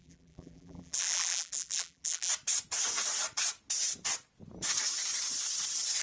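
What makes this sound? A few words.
air blow gun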